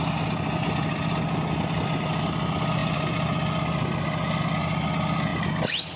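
Strela-10 air-defence vehicle's diesel engine idling steadily. Near the end a whine sweeps quickly upward in pitch as its missile launch begins.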